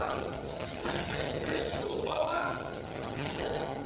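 Voices of spectators calling out over one another around a boxing ring, with two dull thuds, one about a second in and a stronger one near the end.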